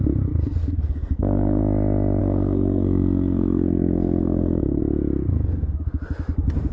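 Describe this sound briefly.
Small motorcycle engine as the bike pulls away through snow.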